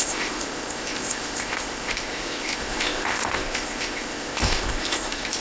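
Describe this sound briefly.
Small steel watchmaker's hand tools being handled up close.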